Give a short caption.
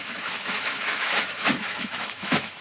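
Plastic cling film crinkling and rustling irregularly as a film-wrapped plate is handled and packed into a cooler box.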